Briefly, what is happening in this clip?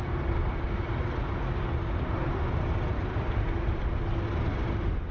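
Class 31 diesel-electric locomotive, its English Electric V12 engine running steadily under power, with the train running along the rails. A constant drone over a heavy rumble, with no break.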